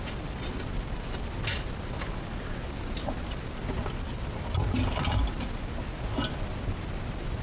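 Handling noises from a car's engine computer (PCM) and its metal mounting bracket being turned over and set down on a workbench: a sharp click about one and a half seconds in, a few faint ticks, and a louder cluster of knocks about four and a half seconds in.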